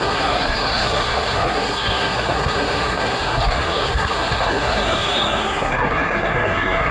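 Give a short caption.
Muddy floodwater pouring steadily out of a concrete culvert pipe into a pool as it drains through the unblocked culvert.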